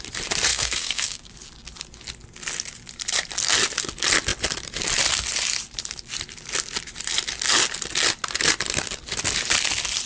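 Foil trading-card pack wrappers crinkling in irregular bursts as they are handled and torn open by hand, with cards shuffled between them.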